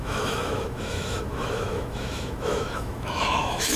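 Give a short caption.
Close-up eating sounds.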